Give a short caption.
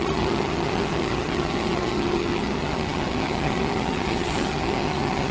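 Electric inflation blower fan running steadily with a constant motor hum, filling a large inflatable frog with air.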